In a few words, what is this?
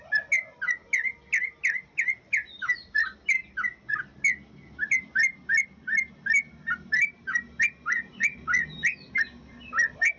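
bulbul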